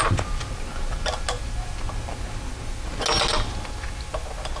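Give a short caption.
Light metallic clicks and taps of a 3/16 Allen wrench working the Allen bolts of a pitching-machine wheel hub as they are loosened.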